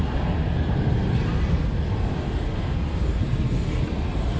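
Brussels Metro train running through the underground station, a steady low rumble with no distinct knocks or squeals.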